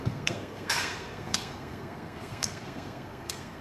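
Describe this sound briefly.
A spoon stirring thick, sticky slime in a plastic bowl: irregular light clicks and ticks, with a few short scraping swishes.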